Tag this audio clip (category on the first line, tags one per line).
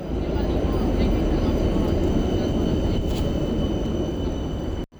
Sound effects > Vehicles
rail
tram
vehicle